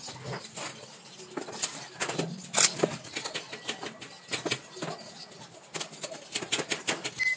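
Irregular clicks and knocks of plastic and metal as the window air conditioner's plastic front cover is fitted back onto the unit. A few short high chirps near the end.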